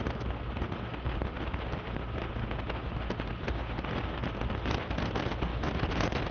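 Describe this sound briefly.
Steady rush of wind and road noise in an open-sided motorcycle tricycle moving along a wet highway, with rain pattering in many small ticks.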